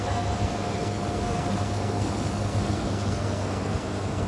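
Motorboat engine running steadily at speed: a constant hum under a loud, even rush of noise.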